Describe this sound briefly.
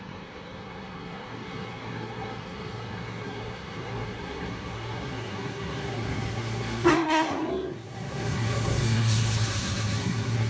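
A freight train led by several diesel locomotives approaches and passes close by, its rumble growing steadily louder.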